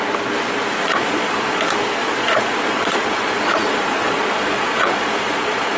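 Sharp clicks of a vintage tube tester's switches and knobs being set back, about eight in all, the loudest near the start and near the end, over a faint steady hum.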